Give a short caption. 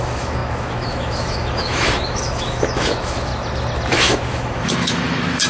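Steel shovel blade digging into sandy soil, giving a few sharp clinks and scrapes.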